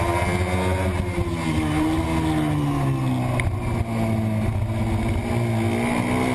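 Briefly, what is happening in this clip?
Racing motorcycle engine heard from an onboard camera at race pace. Its revs climb hard and fall away over and over as it is ridden through the corners of a lap.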